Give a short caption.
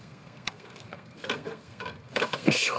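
Thick slice of beef tongue sizzling on a wire grill net over charcoal.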